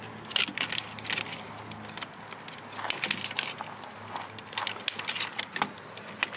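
Irregular clicks, snaps and rattles of plastic and metal parts as wires and a circuit board are pulled and pried out of a taken-apart UPS battery-backup unit with pliers.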